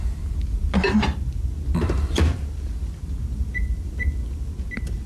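Countertop microwave oven: the door shut with a clunk about two seconds in, then several short high keypad beeps as cooking is set, and near the end the oven starts running with a steady low hum.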